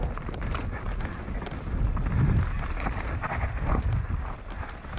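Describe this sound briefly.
Mountain bike descending a rough dirt trail: tyres rolling over dirt and stones, the bike rattling over bumps, with rushing noise that surges and eases.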